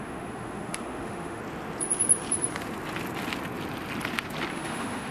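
Bicycle passing close by on gravel: tyres crunching and a run of clicks and rattles, with a brief high squeak about one and a half seconds in, over a steady rumble of distant motorway traffic.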